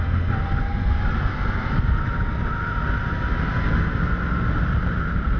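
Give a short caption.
Wind buffeting the microphone of a GoPro mounted on a moving bike, a loud steady rush, with a faint whine that rises slowly and drops back several times.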